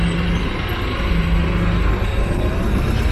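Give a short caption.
Busy city street traffic: buses and cars running and passing with a low engine rumble.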